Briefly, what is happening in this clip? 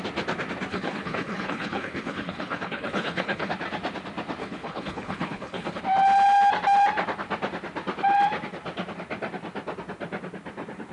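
GWR 5600 class 0-6-2T steam tank engine No. 6695 working past with its coaches, the exhaust and rattle of the train fading as it draws away.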